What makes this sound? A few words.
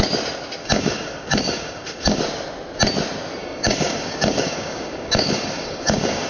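gunshot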